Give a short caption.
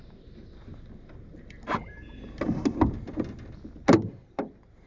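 Knocks and thumps in a small fishing boat.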